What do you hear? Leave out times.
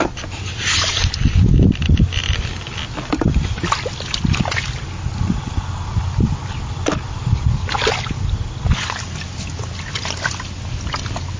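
Hands digging and scooping in wet mud and shallow muddy water, with irregular sloshes and splashes.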